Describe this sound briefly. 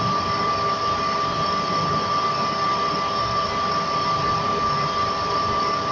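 Metal lathe running at a steady speed, its tool cutting a small mild steel workpiece held in the chuck: an even machine noise with a constant high whine.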